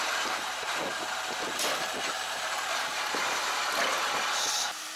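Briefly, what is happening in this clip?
ANR460 combine harvester running loud at close range, with a couple of sharp clicks.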